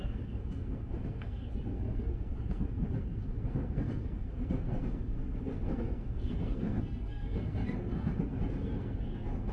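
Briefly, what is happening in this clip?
KRL Commuter Line electric train running on the rails with a steady rumble, and a few brief high-pitched squeals.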